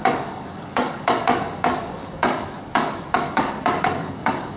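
Marker writing on a whiteboard: about a dozen sharp, uneven taps and clicks as the tip strikes the board with each stroke of the letters.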